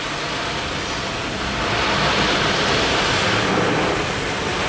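Water spraying onto a car body as it is washed: a steady rushing hiss that grows louder about two seconds in.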